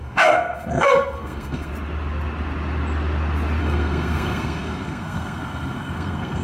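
A dog barks twice in quick succession, two short sharp barks about half a second in, during rough play with a kitten. A steady low hum follows.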